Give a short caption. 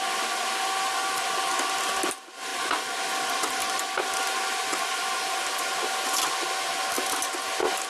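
Hand tools working the lower-pan mounting bolts of a 1975 Johnson 4 HP outboard: scattered metal clicks and clinks of wrench and socket on the bolts, over a steady hum.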